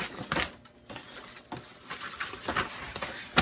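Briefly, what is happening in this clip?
Sublimation transfer paper rustling and crinkling as it is handled, with heat tape being pulled and torn, in short irregular strokes.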